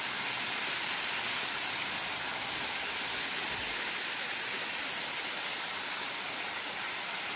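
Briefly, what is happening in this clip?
A low, wide waterfall, about 3 m high and 20 m across, made of many thin strands of water falling over a mossy rock face into a shallow pool, splashing steadily.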